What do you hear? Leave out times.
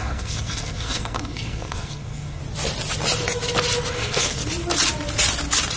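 Paper and cardboard being handled.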